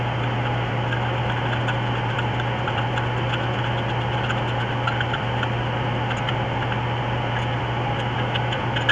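Light, scattered metal clicks and taps from a small screwdriver working on a motorcycle muffler part held in the hand, a few louder ones near the end, over a steady low hum.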